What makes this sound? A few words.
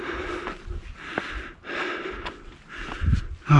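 breathing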